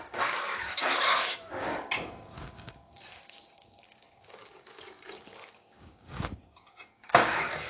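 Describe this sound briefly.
A metal spoon scraping and stirring in a brass uruli of semiya and milk, in several separate bouts of scraping with pauses between. Milk is poured in from a glass jug as the payasam is stirred.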